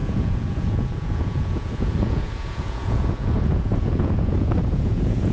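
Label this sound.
wind noise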